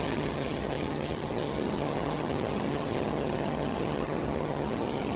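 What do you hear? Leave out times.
Ocean surf breaking and washing up the shore, with wind buffeting the microphone.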